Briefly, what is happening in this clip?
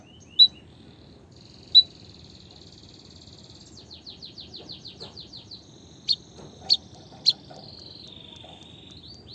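Small songbird singing.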